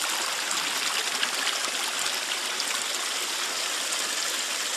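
Steady rush of water flowing down a highbanker's sluice extension over riffle bars and matting.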